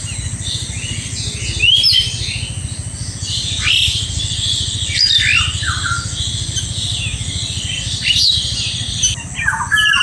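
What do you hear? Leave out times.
Several birds chirping and calling.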